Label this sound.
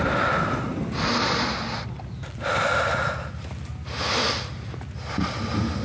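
breathing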